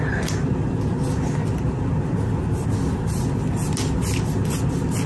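Washi tape being wound back onto its roll by hand: faint rubbing of the paper tape with a run of small ticks and crackles in the second half.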